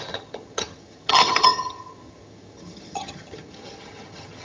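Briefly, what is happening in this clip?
Hand disassembly of a Briggs & Stratton 5 HP flathead engine: scattered metallic clicks, clinks and knocks of parts and a screwdriver.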